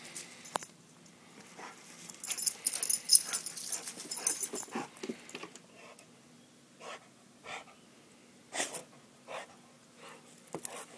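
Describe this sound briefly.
A dog panting as it moves about.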